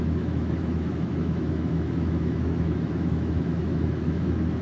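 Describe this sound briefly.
Steady low rumble with a constant hum underneath, unchanging throughout.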